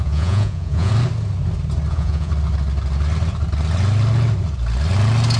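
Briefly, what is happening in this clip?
Off-road 4x4's engine revving under load on a steep climb.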